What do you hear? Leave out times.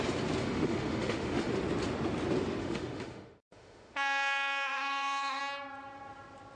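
Narrow-gauge diesel locomotive (ČSD class 705.9) pulling away with its coaches, its engine note rising as it accelerates, with rail clatter. After a sudden cut.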